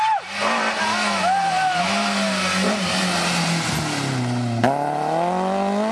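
BMW E30 M3 rally car engine under hard throttle. The revs drop about three and a half seconds in, then climb steadily as it accelerates away.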